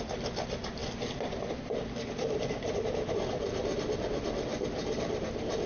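Scratch-off card being scraped inside a cardboard box: a steady, rasping, scratchy rubbing, with two sharp knocks about one and a half seconds in.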